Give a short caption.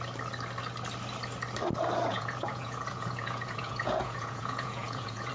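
Aquarium water trickling steadily over a low, constant hum.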